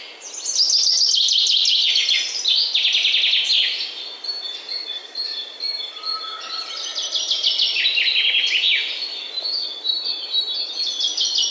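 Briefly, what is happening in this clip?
Birds chirping.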